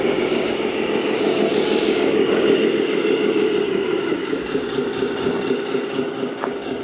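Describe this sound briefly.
Kabolite 970 RC hydraulic excavator running with a steady mechanical drone whose pitch swells and falls as it works.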